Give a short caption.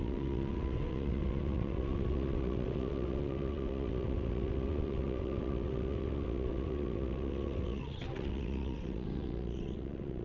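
Go-kart engine running hard under throttle.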